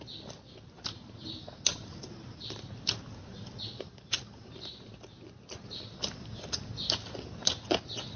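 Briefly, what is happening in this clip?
Close-miked chewing of a mouthful of fried rice and chicken, with many sharp, irregular wet mouth clicks and smacks.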